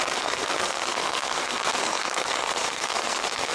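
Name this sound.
rain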